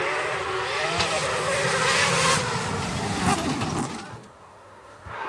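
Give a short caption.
Mazda-engined Peugeot 205 rally car running hard as it passes close by, its engine note rising and falling with the throttle.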